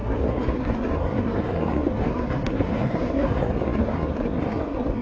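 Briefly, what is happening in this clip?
Wind rushing and buffeting over a cycling camera's microphone while riding a road bike at speed, with tyre and road rumble beneath.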